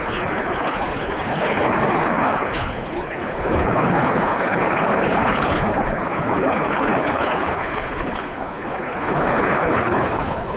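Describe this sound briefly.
Small sea waves breaking at the shoreline and washing up over the sand.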